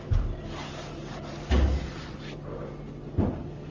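Three dull, low thumps about a second and a half apart, over a steady low hum.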